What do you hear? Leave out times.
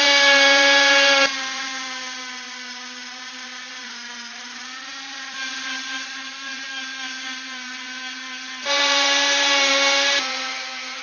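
Irregular scraping and rubbing strokes.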